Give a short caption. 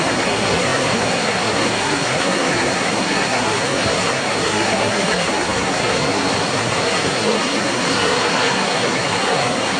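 Bhagwati automatic line polishing machine for granite slabs running steadily: a loud, even mechanical drone of its polishing heads and motors, with faint steady whining tones.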